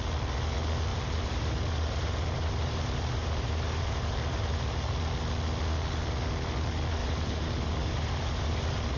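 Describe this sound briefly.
Engine and propeller of a light fixed-wing aircraft running steadily just after takeoff.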